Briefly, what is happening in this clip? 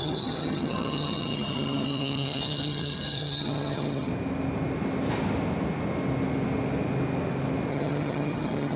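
New York City subway train running.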